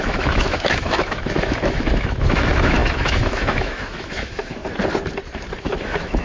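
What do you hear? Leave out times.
Mountain bike descending a rough dirt trail: tyres rolling over dirt, stones and debris, with a steady run of sharp knocks and rattles from the bike and a low rumble.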